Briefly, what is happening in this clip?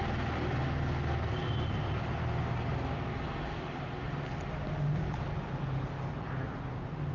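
A road vehicle passing by.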